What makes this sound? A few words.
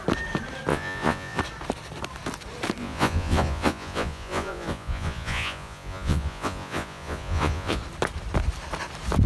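footsteps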